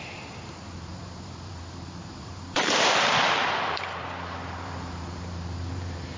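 A single pistol shot from a Glock 41 in .45 ACP, about two and a half seconds in, its echo dying away over about a second; a short sharp tick follows about a second after the shot.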